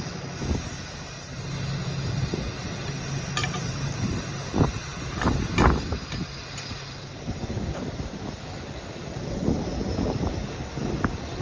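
A heavy log being moved onto a portable band sawmill's steel bed: a few dull thuds and sharp knocks, loudest around halfway through, over a low rumble and wind on the microphone.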